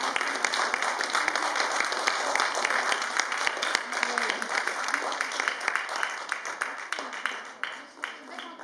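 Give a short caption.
Applause.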